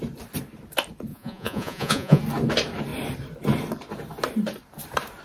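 Mouth and hand sounds of a person signing without speaking: many short lip smacks and clicks, a few brief low breathy grunts, and hands tapping and rubbing against each other and the clothing.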